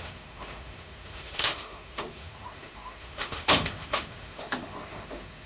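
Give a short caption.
A steady high-pitched insect drone.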